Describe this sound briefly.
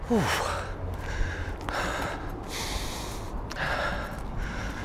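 Longboard wheels rumbling over a rough gravel path as the rider kick-pushes.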